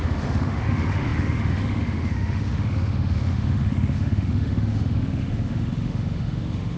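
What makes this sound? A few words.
ambient noise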